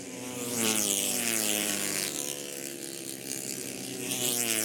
Silverstone Circuit, Towcester, UK - british motorcycle grand prix 2013 ...
moto3 fp1 2013 ...
29 August 2013